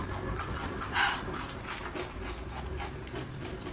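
Papery skin of a garlic bulb crackling and rustling under the fingers as it is peeled, in many small scattered crackles, with one louder rustle about a second in.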